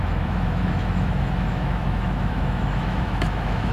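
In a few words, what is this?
diesel locomotive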